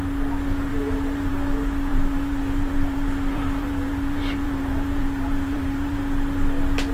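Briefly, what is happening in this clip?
A steady, unchanging low hum on a single pitch over a faint low rumble of background noise.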